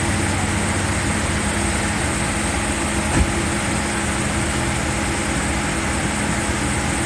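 A steady mechanical hum with a faint hiss. One short knock comes about three and a half seconds in.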